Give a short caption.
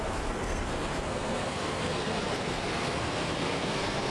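A steady, loud rush of water, with wind buffeting the microphone.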